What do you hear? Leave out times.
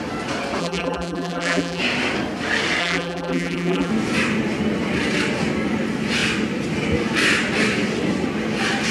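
Busy indoor shop ambience: a steady hum of air handling and room noise under a murmur of indistinct voices, with scattered soft rustles and clicks.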